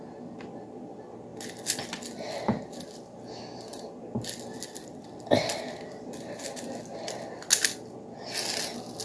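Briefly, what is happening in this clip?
Soft handling noises of candy sprinkles and a small plastic cup.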